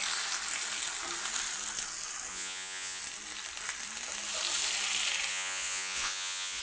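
Salmon pieces searing in hot olive oil in a cast-iron pan: a loud, steady sizzle that starts suddenly as the fish goes in, with scattered small pops.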